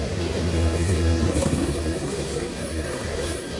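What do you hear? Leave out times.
A CSX freight train's tank cars and covered hoppers rolling past: a steady rumble with wheel clatter on the rails, and a few brief high squeals from the wheels.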